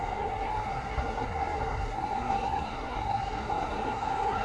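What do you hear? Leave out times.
E231 series electric train running, its traction motors whining in several stacked tones that rise slowly and steadily as it gathers speed, over a steady rumble of wheels on rail.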